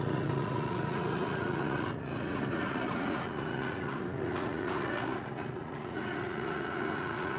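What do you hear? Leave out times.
Coconut milk press machine running steadily: its drive motor turns the belt and chain drive and the screw inside the perforated stainless-steel drum as grated coconut is pressed.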